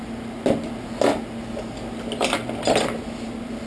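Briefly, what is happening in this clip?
Small metal tools and parts being handled on a workbench: a handful of short clinks and knocks.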